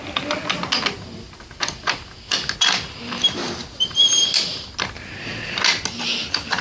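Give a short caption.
Irregular light clicks and taps of toy trains and wooden track being handled and pushed along by hand.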